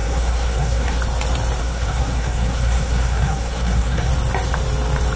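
Cooked rotini being tipped and pushed with a wooden spoon from a bowl into a pot of cream sauce: faint soft wet plops and a few light knocks, over a steady low hum.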